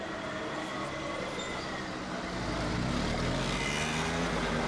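Street traffic, with a motor vehicle's engine passing close: its low rumble swells about halfway through and is loudest near the end.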